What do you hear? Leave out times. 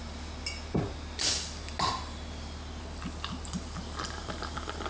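A wooden spatula scrapes stir-fried corn kernels out of a nonstick frying pan into a ceramic bowl over a steady hum.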